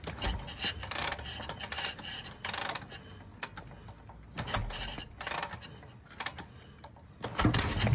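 Kick-start mechanism of a Harley-Davidson Shovelhead chopper being worked: irregular clanks and ratcheting of the kick lever and starter gears, with the engine not running. A louder, deeper burst comes about seven and a half seconds in.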